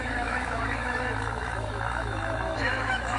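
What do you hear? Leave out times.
Tractor diesel engine running steadily under load as it pulls a heavy tanker, with people's voices over it.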